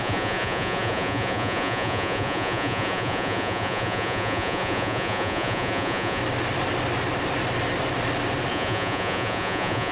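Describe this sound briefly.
Ship's engine-room machinery running steadily: a loud, constant low hum with a few faint steady whines above it.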